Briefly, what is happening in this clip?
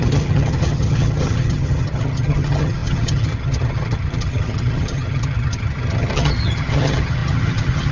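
Cabin sound of a minibus.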